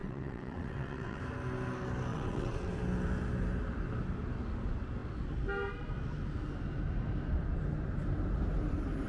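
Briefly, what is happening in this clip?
City street traffic: a steady low rumble of passing cars.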